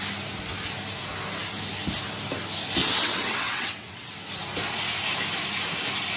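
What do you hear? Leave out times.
Henry cylinder vacuum cleaner running: a steady motor hum under a loud suction hiss that swells and dips in repeated surges.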